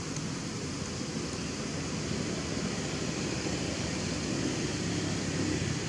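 Steady outdoor background noise: a low rumble with a fainter hiss above it, with no distinct calls or knocks.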